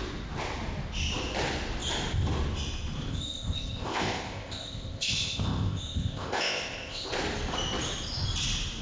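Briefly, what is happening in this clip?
Squash rally: repeated sharp impacts of the ball off rackets and the court walls, irregularly spaced, in a large echoing hall.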